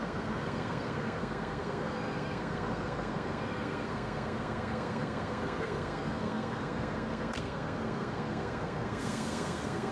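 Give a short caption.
DSB ER (IR4) electric multiple unit braking to a stop at the platform, its motor whine falling in pitch.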